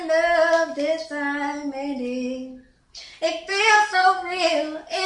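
A female voice singing unaccompanied in long held phrases, breaking off for a moment a little past halfway and then starting a new phrase.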